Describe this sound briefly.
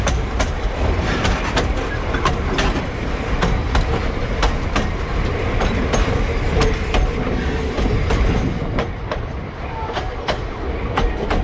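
Narrow-gauge steam train rolling along with a steady rumble. Its wheels clatter over the rail joints with many sharp clicks and knocks.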